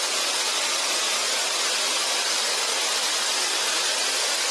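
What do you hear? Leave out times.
Mitō Ōtaki, a tall mountain waterfall, pouring onto rock in a steady, loud rush of water.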